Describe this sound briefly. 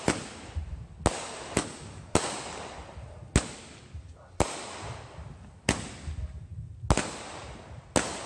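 A consumer fireworks cake firing aerial shots in sequence.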